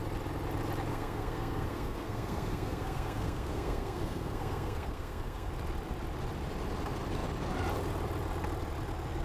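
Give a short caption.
Panhead V-twin engine of a custom rigid bobber running steadily under way at road speed, with road and wind noise.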